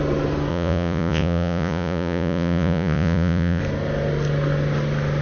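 An engine running steadily, a constant low hum with overtones. A brief high chirp about a second in.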